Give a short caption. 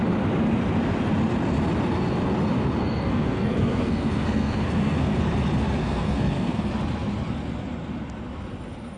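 Koleje Mazowieckie EN57AKM electric multiple unit passing close along the platform.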